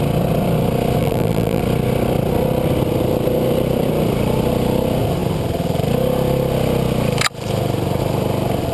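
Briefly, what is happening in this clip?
Yamaha WR450F four-stroke single-cylinder dirt bike engine running at fairly steady low revs, its pitch wavering a little with the throttle.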